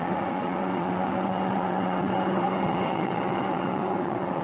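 An E233-1000 series electric train stands at the platform, its onboard equipment humming steadily with several constant tones and no change in pitch.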